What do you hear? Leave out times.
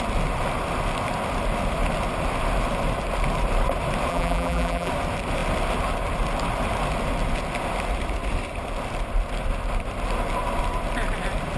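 Skis or a snowboard sliding and scraping on packed snow, with air rushing past, as a rider descends a run; heard from a camera worn by the rider.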